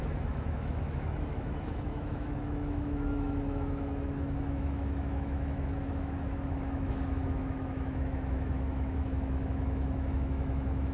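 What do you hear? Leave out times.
Alexander Dennis Enviro400 double-decker bus heard from inside the upper deck while under way: a steady low rumble of engine and road noise.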